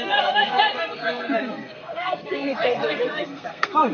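Crowd of spectators chattering, many voices talking over one another, with one sharp click just before the end.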